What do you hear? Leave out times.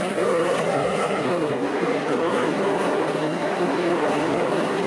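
New York City Subway R160B train pulling out of an underground station and running past close by: a steady loud rumble of wheels on rail, with a few brief high wheel squeals.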